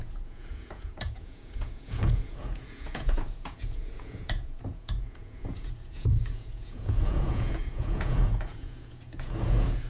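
Handling noise from statue parts: scattered small clicks and knocks and soft scraping as a sculpted vine piece is worked into its slot in the statue's base, with one sharper knock about six seconds in.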